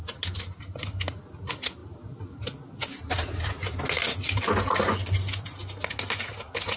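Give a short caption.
A small packet of replacement rubber O-ring gaskets being handled and torn open by hand.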